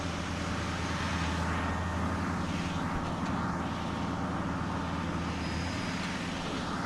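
Tractor engine and Haybuster hay grinder running steadily, a low, even engine drone.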